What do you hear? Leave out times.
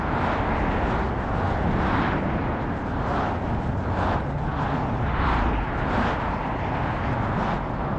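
Skateboard wheels rolling on pavement.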